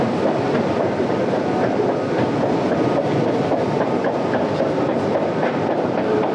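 Metro escalator running: a steady rumble of the moving steps with dense, irregular clicking and clattering throughout.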